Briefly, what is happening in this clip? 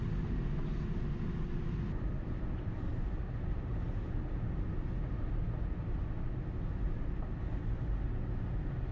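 JCB Fastrac tractor engine running steadily under load while pulling a set of harrows.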